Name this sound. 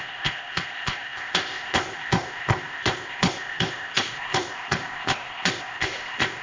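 pottery paddle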